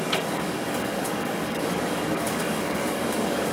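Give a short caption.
Steady drone of a 2007 Scania K270 diesel city bus cruising on a motorway, heard inside the bus: engine hum under road and tyre noise.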